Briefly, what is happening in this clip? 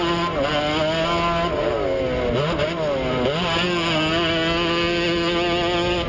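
100cc two-stroke motocross bike engine at racing speed, revving up and dropping back over and over as the rider goes through the gears and backs off for turns and jumps. Wind and exhaust hiss are heard from the rider's helmet camera.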